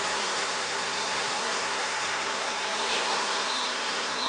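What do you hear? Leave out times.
Iseki ER470 combine harvester running while it cuts rice, a steady diesel-and-machinery drone.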